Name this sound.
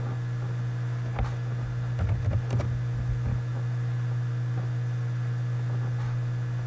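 computer keyboard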